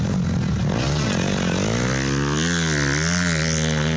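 Dirt bike engine revving on the track, its pitch climbing and dipping several times with the throttle from about a second in, over a steady engine drone.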